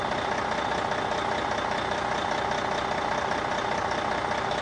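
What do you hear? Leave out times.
Detroit Diesel Series 60 diesel engine of a 2002 MCI D4000 coach running steadily, heard from the rear of the bus, where the engine is. It holds one even pitch throughout, with no shifts or surges.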